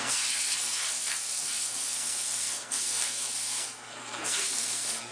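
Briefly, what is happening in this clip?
Noodle-making machinery running with a steady low hum.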